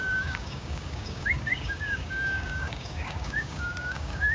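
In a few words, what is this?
whistling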